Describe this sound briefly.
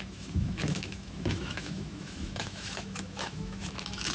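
Handling of cardstock cutouts and lollipop sticks on a cutting mat.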